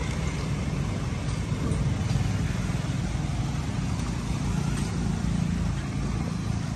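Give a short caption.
A Mahindra Scorpio SUV driving slowly past, its engine and tyres giving a steady low rumble over roadside traffic noise.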